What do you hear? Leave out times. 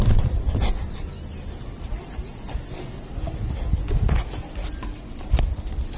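Footsteps on hard stone steps and tiled floor.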